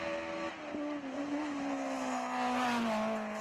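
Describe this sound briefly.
Rally car engines at full throttle: a BMW M3 E30's four-cylinder engine drives hard and passes, its pitch falling.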